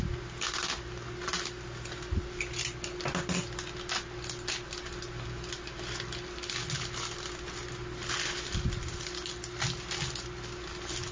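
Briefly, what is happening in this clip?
Plastic courier mailer bag being torn open and rustled by hand, with irregular sharp crinkles and rips.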